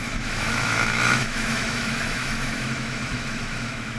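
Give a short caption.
KTM 525 XC quad's single-cylinder four-stroke engine under way, revving up through the gears and easing off again over and over as it is ridden hard along a dirt track. Short knocks from the rough ground come through here and there.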